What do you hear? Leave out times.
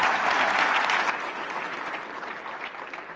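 Audience applauding, building quickly to full strength.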